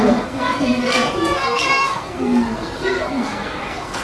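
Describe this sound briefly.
Many children's voices talking and calling out over one another, a busy crowd of young onlookers.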